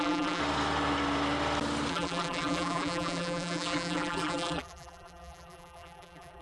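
Tractor engine running steadily while a disc harrow cuts through clay soil. From about one and a half seconds in, the discs add crackling and crunching as they break up clods. The sound cuts off suddenly about four and a half seconds in, leaving a quiet outdoor background with a few faint bird chirps near the end.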